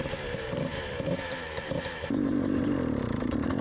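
A 125 cc two-stroke dirt bike being kick-started: about two seconds in the engine fires and revs loudly, its pitch wavering up and down unevenly. A towel left in the airbox under the air filter is choking its intake, and it doesn't sound good.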